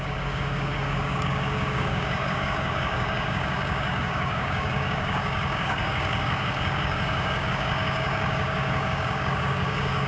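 Ford F-350's 6.0-litre turbo-diesel V8 idling steadily, a constant low hum.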